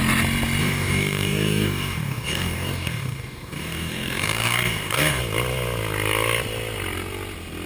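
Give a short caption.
Dirt bike engines running: a steady idle underneath while an engine revs up and down, its pitch rising and falling, as a bike climbs a steep sandy slope.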